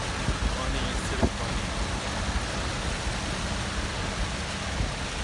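Steady low rumble of a moving vehicle heard from inside it, engine and tyres on a wet road, with a couple of short knocks about a half and one and a half seconds in.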